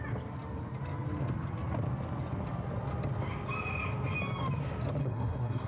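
A rooster crowing once, about four seconds in, over the steady low rumble of a tricycle ride along the street.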